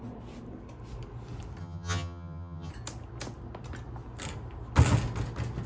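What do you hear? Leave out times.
Irregular clicks and knocks of a wire guinea pig cage and its contents being handled at feeding time.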